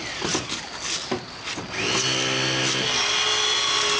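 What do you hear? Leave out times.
Battery-powered hydraulic rescue cutter's motor and pump running steadily as it cuts through a car door's hinges, pausing briefly a few times between cuts.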